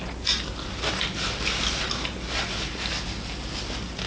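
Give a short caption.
Paper napkin rustling and crinkling as it is folded in the hands.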